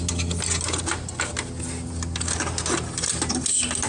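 Irregular clicks and knocks of an HP LaserJet 4250-series printer's plastic swing plate gear assembly against the sheet-metal side frame as it is worked up into its slot, with a steady low hum underneath.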